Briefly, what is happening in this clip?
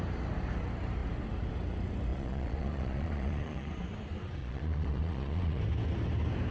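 Road traffic noise.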